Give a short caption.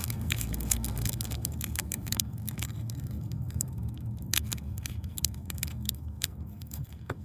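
Foil Pokémon booster pack wrapper crinkling and tearing as it is handled and opened, a dense run of sharp crackles. A steady low rumble of the car cabin lies under it.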